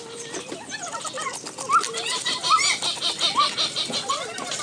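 Short, high chirping calls from animals, repeated irregularly, with a few sharp clicks in between.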